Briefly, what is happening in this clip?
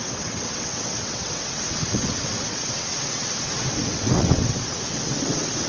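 Heavy rain pouring steadily during a thunderstorm.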